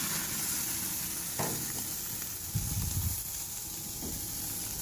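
Ribeye steaks sizzling steadily on the hot grates of a gas grill, with one sharp metal click from the grilling utensil about a second in.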